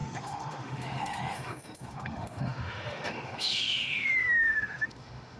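Small dog whining once, a high whine that slides down in pitch over about a second and a half, a little past halfway through, over faint background noise.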